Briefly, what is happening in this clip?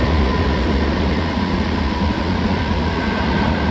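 Seibu 6000 series electric train running, its Hitachi GTO inverter and traction motors whining over the rumble of wheels on rail. The whine tones glide steadily down in pitch as the train slows.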